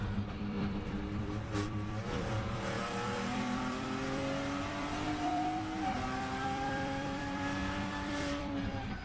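BMW M2 Competition's twin-turbo straight-six heard from inside the cabin, pulling hard out of a corner with its pitch rising. It upshifts about six seconds in, with a sudden drop in pitch, and keeps climbing until it lifts near the end.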